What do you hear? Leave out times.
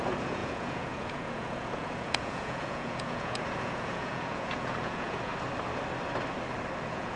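Volvo L260H wheel loader's diesel engine running steadily while the machine works.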